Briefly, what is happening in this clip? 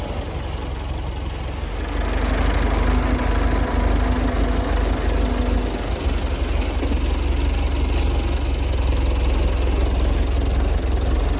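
Massey Ferguson MF 30 tractor's engine running.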